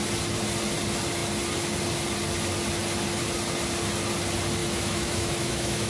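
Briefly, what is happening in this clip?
Dust extraction vacuum running with a steady hum and hiss, drawing through the hose of a hand sanding block as body filler is hand-sanded with 180-grit paper.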